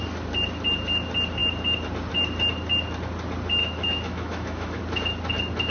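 Electric stove's touch controls beeping: short, high beeps in quick runs of several, with pauses between, as the heat setting is stepped all the way down. A steady low hum runs underneath.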